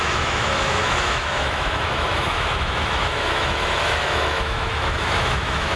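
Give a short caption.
Heavy diesel engines of a Volvo A25E articulated hauler and a Volvo EC300DL excavator running steadily as the loaded hauler pulls away.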